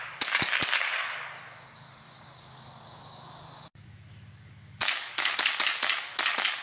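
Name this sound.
gunshot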